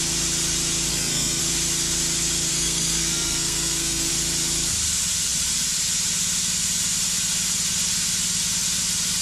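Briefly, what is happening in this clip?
VEVOR Cut 50 plasma cutter cutting steel: a loud, steady hiss from the torch with a low hum underneath.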